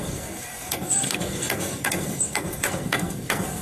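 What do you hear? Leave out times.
Claw hammers pounding on the timber scaffolding and formwork.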